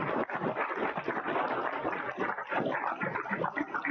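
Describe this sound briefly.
People applauding, with dense, steady clapping.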